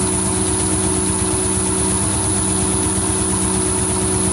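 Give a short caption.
Chinese mini lathe switched on with a click.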